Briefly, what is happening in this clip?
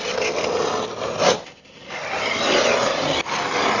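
Utility knife scoring a sheet of plasterboard along a metal straightedge: long scraping strokes.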